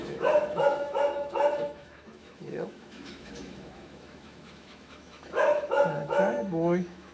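A dog vocalizing in two runs of short, pitched calls, about four quick notes each: one run about half a second in, the other near the end, which finishes on a falling note.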